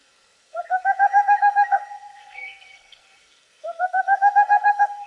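An owl calling twice, three seconds apart. Each call is a trill of about ten rapid pulsing notes at one pitch, lasting about a second and trailing off. A fainter, higher chirp comes between the two calls.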